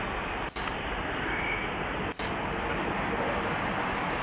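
A SEPTA Silverliner IV electric multiple-unit train moving away around a curve, heard as a steady rumble and hiss from wheels and rails. The sound cuts out briefly twice.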